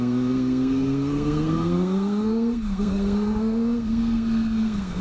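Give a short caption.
Kawasaki ZX-6R's inline-four engine accelerating.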